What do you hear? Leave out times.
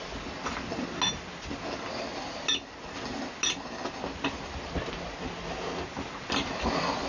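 Sharp metallic clinks and knocks from an old cast-iron Record No. 5 bench vice being worked apart by hand, its moving jaw and screw being loosened and drawn out. There are about half a dozen separate clinks.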